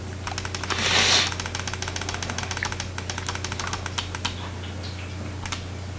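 A quick, evenly spaced run of small plastic clicks from a computer keyboard or mouse for about four seconds as photos are flicked through, with a short breathy hiss about half a second in. A steady low hum runs underneath.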